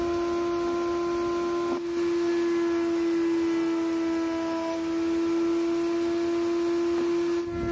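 Table-mounted wood router running at a steady high-pitched whine while a wooden strip is fed past the bit along the fence. The whine dips briefly twice.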